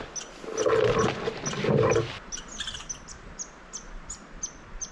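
A small animal giving a short, high chirp over and over, about three times a second. Two louder crunching steps through brush come about one and two seconds in.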